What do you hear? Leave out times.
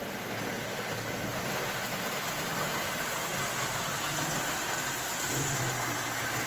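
Model train running on the layout's metal track: a steady rumble of wheels and motor.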